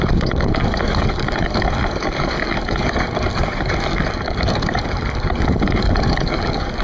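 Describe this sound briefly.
Mountain bike tyres crunching and rattling over a loose, rocky trail, a dense stream of small clicks over a low rumble.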